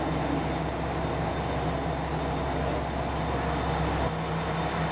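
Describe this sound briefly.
KiHa 48 diesel railcar's engine idling at a standstill: a steady low rumble, which changes abruptly in tone several times.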